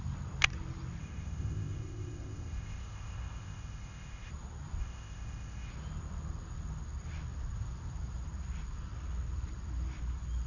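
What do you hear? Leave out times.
Insects droning with a steady, even high-pitched buzz over a low rumble.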